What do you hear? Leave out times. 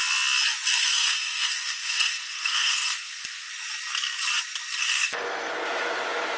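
A 1-inch round nose scraper cutting a resin-and-walnut bowl blank spinning on a lathe: a loud hissing scrape, broken by short pauses as the tool lifts.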